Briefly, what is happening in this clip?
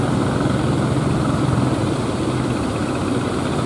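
Fishing boat engine running with a steady drone over the rush of breaking surf and wind.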